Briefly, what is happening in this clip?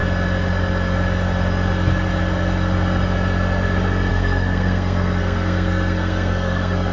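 An engine running steadily at idle, a constant low hum that does not change in pitch or level.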